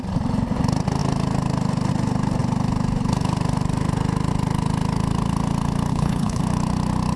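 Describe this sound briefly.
Racing kart engine under hard acceleration, recorded on board.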